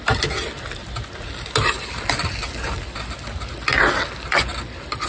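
Metal spoon clinking and scraping against another utensil and the bowl while mixing food, with a few sharp clinks spread across the moment and softer scraping between them.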